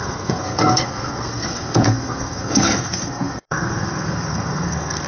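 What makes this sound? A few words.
simmering pot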